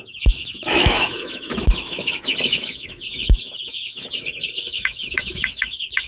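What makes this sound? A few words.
phone typing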